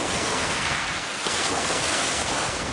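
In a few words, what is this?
ocean waves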